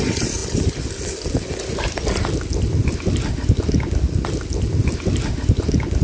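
Wet squelching and small splashes as marinated chicken pieces are scooped by hand and dropped into a clay pot of coconut milk. Wind rumbles on the microphone throughout.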